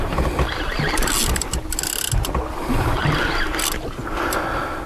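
Spinning reel being cranked to reel in a hooked fish, its gears turning, with water lapping at the boat.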